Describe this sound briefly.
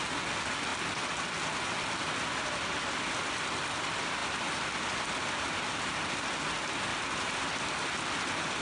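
Heavy rain falling steadily, an even hiss with no let-up.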